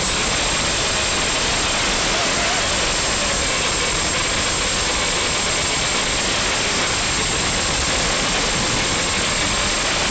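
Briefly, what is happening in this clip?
Loud, steady hiss on the audio of an analog FPV video link from an Eachine Racer 250 quadcopter in flight, with a thin high whine held throughout. Under the hiss a faint tone rises and falls.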